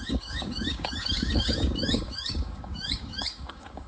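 Miniature schnauzer whining in a quick run of short, high, rising whines, several a second, that slow down and stop about three and a half seconds in, as he strains on the leash towards a cat. Underneath is a low rumble with light knocks from walking.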